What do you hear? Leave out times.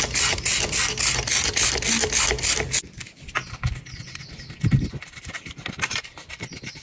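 A small brush scrubbing small phone keypad parts held in tweezers in a wet steel tray.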